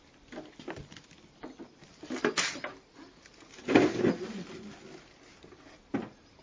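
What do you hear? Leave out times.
Unpacking noise as a boxed cordless lawn mower in plastic wrap is lifted out of its cardboard box and set down: scattered rustles of plastic and cardboard, with knocks from the mower's body and wheels.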